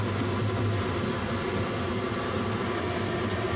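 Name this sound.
fan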